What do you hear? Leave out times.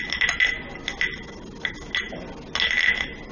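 Crisp fried seedai, small deep-fried rice-flour balls, dropped by hand onto a plate, clinking and rattling in several small clusters. The hard, rattling clatter is the sign that they are fried crisp.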